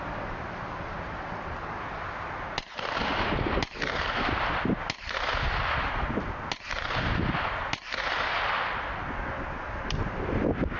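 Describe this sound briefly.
Ruger PC9 9mm semi-automatic carbine fired six single shots.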